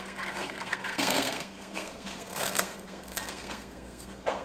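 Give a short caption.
Food-preparation handling sounds: irregular taps, clicks and short scrapes of utensils and containers.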